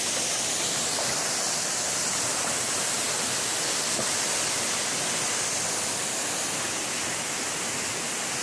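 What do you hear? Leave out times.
A waterfall pouring into its plunge pool: a steady, even rushing hiss, with a few faint ticks.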